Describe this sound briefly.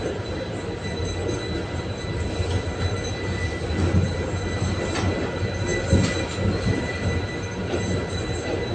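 Konstal 805Na tram riding, heard from inside the car: a steady low rumble of wheels on the rails with a thin steady high whine.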